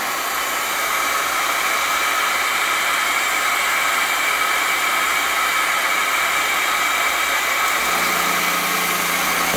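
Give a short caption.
Sock-making machines running steadily in a factory: a dense mechanical whirr with steady humming tones.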